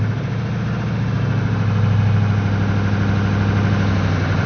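2016 Chevy 3500 diesel engine, cold, raised from idle and held at about 1500 rpm: a steady low running note that grows a little louder over the first couple of seconds, then holds.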